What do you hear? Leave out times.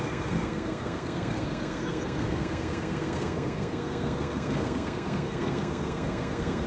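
Wirtgen W 210i cold milling machine running under load as it mills asphalt: a loud, steady drone of the diesel power unit and the cutting drum, with an even hum through it.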